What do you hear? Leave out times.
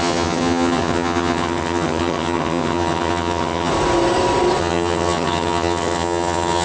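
Keihan 8000 series electric train pulling out of the platform and gathering speed, its wheels running on the rails with a rumble and a motor whine that rises slowly in pitch as it accelerates.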